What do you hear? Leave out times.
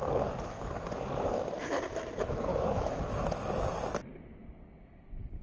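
Skateboard wheels rolling across a vert ramp, a steady rumble as the rider carves the transitions.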